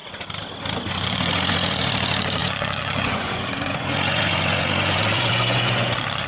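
Tractor engine running and revving as the tractor pulls through mud. The engine builds up about half a second in, eases off briefly around the middle, then rises again.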